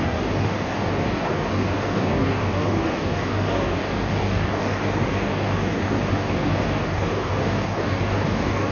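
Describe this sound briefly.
Steady, loud machinery din of an industrial plant: an even rushing noise over a low hum.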